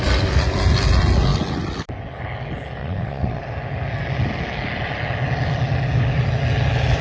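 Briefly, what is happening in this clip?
Fiat G.46 trainers' Alfa Romeo 115-ter inverted inline-six piston engines and propellers droning as the aircraft fly past.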